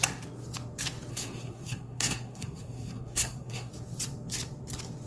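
A deck of oracle cards being shuffled by hand: a run of irregular soft snaps and flicks of the cards, over a low steady hum.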